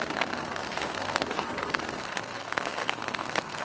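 Steady rain, with many sharp drop hits close to the microphone.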